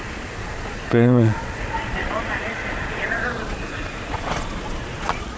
Record by : Alexandros Hadjitimotheou
21 August, 09:07